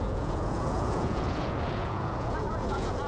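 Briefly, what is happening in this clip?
Rushing wind buffeting the rider-held camera's microphone as the swinging fair ride carries it high through the air, a loud, steady rumbling noise.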